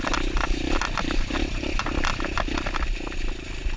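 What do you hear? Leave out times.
Kawasaki dirtbike engine running at low revs, the throttle pulsing on and off as it picks its way along a rocky trail, with frequent sharp knocks and clatter from the bike going over rocks.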